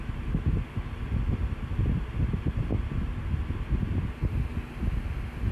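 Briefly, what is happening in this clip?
Irregular low rumble and buffeting of wind or handling noise on a microphone, over a fainter steady hiss.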